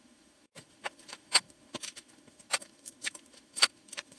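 Light, irregular clicks and taps of a screwdriver and small parts as the screws of a Märklin 3047 H0 model locomotive are undone and its housing is taken off, about a dozen faint clicks.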